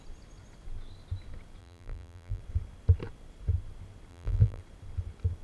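Footsteps on a dirt path, heard as dull low thuds about twice a second through the moving camera, with a few faint bird chirps.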